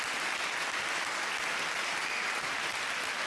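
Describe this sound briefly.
Audience applauding steadily, a dense clapping with no other sound over it.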